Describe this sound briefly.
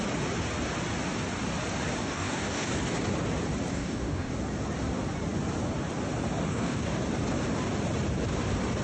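Ocean surf breaking and washing up the beach in steady waves, with wind buffeting the microphone.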